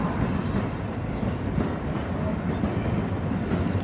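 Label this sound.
train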